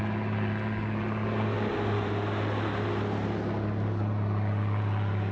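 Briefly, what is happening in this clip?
Engine of a tracked all-terrain carrier running steadily as it drives along a dirt trail, with a constant low drone and the rumble and rattle of the vehicle underneath.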